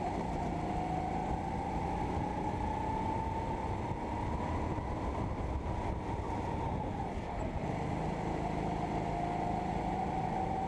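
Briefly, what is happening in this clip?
Sodi kart's engine running hard on track.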